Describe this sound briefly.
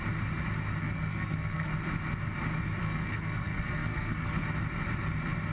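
Light aircraft engine and propeller running steadily in cruise, with wind noise over the airframe.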